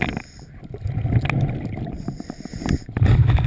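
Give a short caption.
Scuba regulator breathing underwater, heard through a waterproof camera housing.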